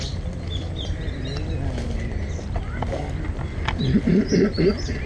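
Small birds chirping and calling with short, high notes over open rice paddies, over a steady low rumble. About four seconds in comes a brief, louder burst of lower, wavering sound.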